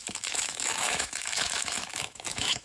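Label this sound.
card pack wrapper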